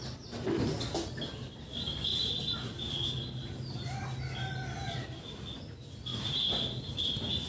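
Background chirring of insects with some bird-like chirps: a high, steady trill that comes and goes in stretches, plus a single knock about half a second in.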